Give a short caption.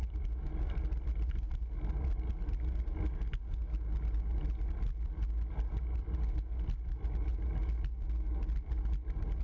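Wind buffeting the microphone of a GoPro Hero 3 on a moving road bike: a loud, steady low rumble, with frequent small knocks and rattles from the road surface.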